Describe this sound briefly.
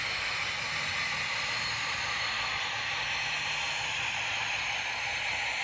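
Zimo sound decoder in an OO gauge Heljan Class 17 Clayton diesel model playing YouChoos diesel engine running sounds through its small speaker as the model moves along the track. A steady, hissy engine drone.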